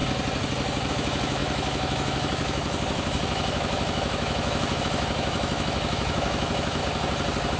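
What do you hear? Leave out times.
Belt-driven sawmill machinery running steadily: a constant drone from the saw and its drive.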